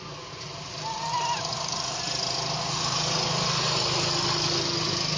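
A short rising-then-falling animal call about half a second in, over a steady high hiss that swells in the second half and a low steady hum.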